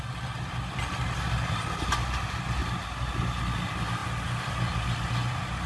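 Diesel engines of a small crawler bulldozer and a loaded Hyundai dump truck running with a steady low rumble as the dozer pushes the stuck truck free. A single light click comes about two seconds in.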